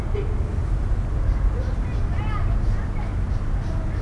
Via Pasquale Besenghi, Trieste - remoteness, yard, kids
Trieste, Italy, 7 September 2013